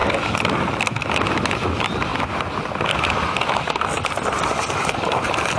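Stones knocking and scraping as they are set by hand behind a cinder block, many short irregular knocks over a steady rushing noise.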